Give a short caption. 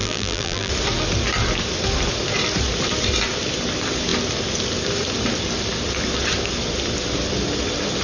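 Sliced onions and green chillies frying in hot oil in a metal kadai, a steady sizzle.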